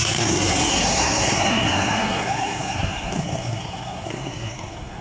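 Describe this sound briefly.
CFMOTO NK650 parallel-twin engine accelerating away.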